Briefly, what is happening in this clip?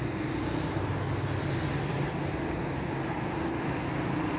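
Steady motor-vehicle noise.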